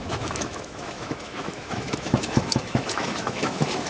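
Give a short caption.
Aftermath of a bangalore torpedo blast: scattered ticks and clicks of small rocks and gravel falling onto rocky ground.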